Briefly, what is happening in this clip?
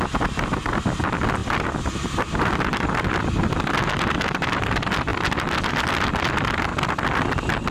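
Steady wind rushing over the microphone of a camera carried on a moving vehicle, with the vehicle's running and road noise underneath.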